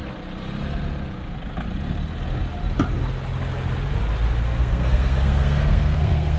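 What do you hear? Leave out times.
Lada Niva Urban's engine working hard under load as it tows a motorboat on its trailer up through soft beach sand.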